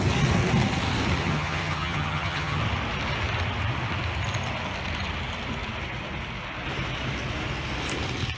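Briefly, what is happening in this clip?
Model train rolling along its track: a steady rumble and rattle of small metal wheels on the rails.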